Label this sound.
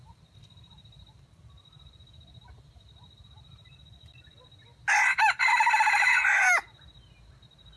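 rooster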